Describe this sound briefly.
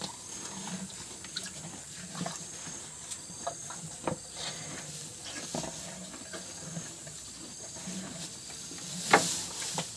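Cattle eating cut grass.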